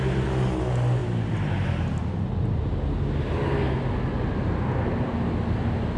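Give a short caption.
Road traffic.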